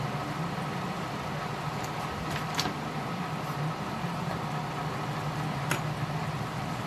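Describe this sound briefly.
Steady low mechanical drone like a running engine, unchanging throughout.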